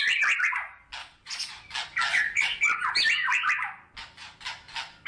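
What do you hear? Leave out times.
Male white-rumped shama (murai batu) singing loudly and almost without a break: varied gliding whistled phrases mixed with harsh, rapid clicking and chattering notes, with a few short pauses.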